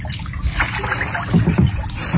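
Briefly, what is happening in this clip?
Wooden paddle dipping and pulling through river water beside a narrow boat.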